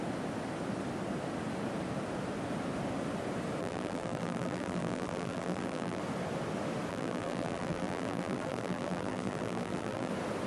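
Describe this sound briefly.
River in flood rushing over rapids and pouring through a concrete dam's sluiceways: a steady, unbroken rush of whitewater.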